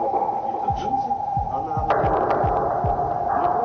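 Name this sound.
hum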